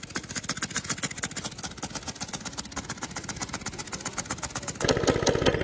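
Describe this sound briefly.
Small go-kart engine running with its exhaust blown through a brass trumpet, rapid even firing pulses throughout.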